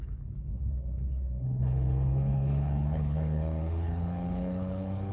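Citroen C1 engine and exhaust heard from inside the cabin while driving: a loud drone that jumps up about one and a half seconds in and then rises slowly in pitch as the car accelerates. The exhaust is effectively straight-piped, because the welded repair section has sheared and come off, and the driver says it sounds awful.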